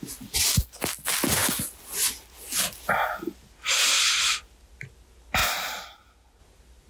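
Bedding rustling and body shuffling close to a binaural microphone, a run of short rustles with soft thumps that dies away about five and a half seconds in.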